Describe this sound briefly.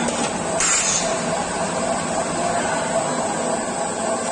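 Fully automatic blow moulding machine running with a steady, dense mechanical noise.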